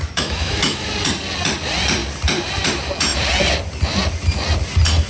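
Cordless drill driving screws through an aluminium shadow-line ceiling trim, heard as a run of sharp, evenly spaced clicks, about two or three a second.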